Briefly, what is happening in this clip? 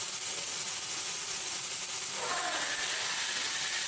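Mori Seiki NT3200 DCG multi-tasking CNC turning and milling center running: a loud, steady hiss with a thin high whine.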